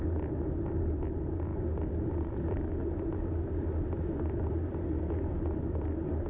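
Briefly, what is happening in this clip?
Steady rumbling noise from a bicycle-mounted camera while riding: wind on the microphone and tyre and road noise, with no change in level.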